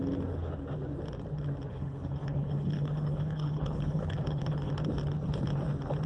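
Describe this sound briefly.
Car engine running at a steady low hum while driving over a rough dirt road, heard from inside the cabin, with tyres crackling over loose dirt and small knocks from the bumpy surface.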